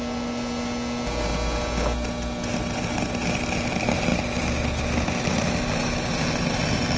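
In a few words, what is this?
hobby knife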